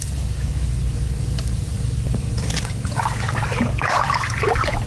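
Water splashing and trickling in short, irregular bursts, starting about halfway in and loudest near the end.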